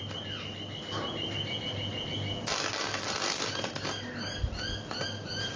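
Microwave oven transformer high-voltage rig humming steadily, with a loud burst of hissing crackle about three seconds in as the probe arcs to earth through the soil. Short chirps repeat quickly after it.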